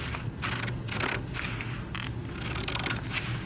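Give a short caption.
Scissors cutting through a sheet of copy paper.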